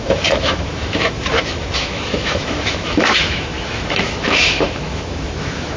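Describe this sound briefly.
Red plastic dog bowls clacking and knocking against each other as they are pulled apart from a stack and set down one by one: a string of short, light knocks.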